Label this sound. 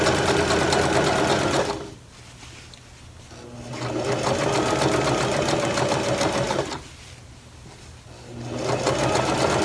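sewing machine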